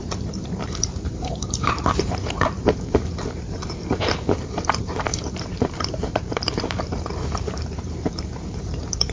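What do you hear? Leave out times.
Close-up chewing and biting of hard white blocks coated in a wet brown paste: a run of crunches and clicks over steady chewing, with a few sharper cracks.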